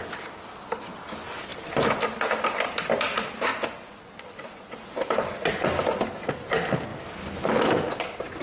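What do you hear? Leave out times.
Hard plastic air filter housing being set in place and handled, giving irregular knocks, clicks and scraping clatter.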